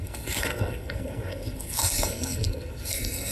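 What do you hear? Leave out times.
Blue painter's tape being slowly peeled off the edge of watercolour paper.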